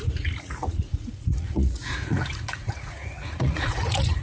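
Canoe paddle strokes and water lapping and splashing along the canoe's hull, over an uneven low rumble of wind on the microphone. A sharp knock about one and a half seconds in is the loudest sound.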